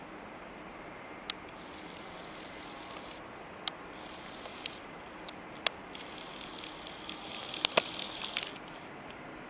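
Steady room hiss, with about eight sharp clicks spread through it and three stretches of high rustling hiss a second or two each, the last about two seconds long ending near three-quarters of the way through: handling noise from a handheld camera.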